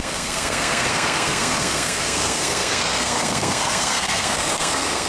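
Skis sliding over packed snow, a steady hiss that swells louder about three seconds in as a skier passes close to the camcorder.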